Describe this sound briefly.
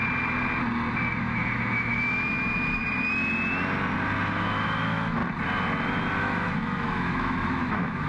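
Lola T70 Spyder's V8 engine running hard, heard onboard. Its high whine climbs in pitch with the revs several times and drops back at each gear change.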